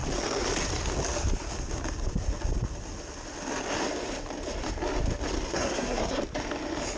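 Snowboard scraping and chattering over icy, hard-packed groomed snow, a continuous rough hiss with a few sharp knocks about one and a half to two and a half seconds in.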